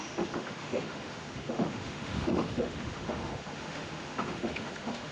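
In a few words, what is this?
boat knocks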